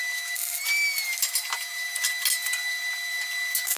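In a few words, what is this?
drill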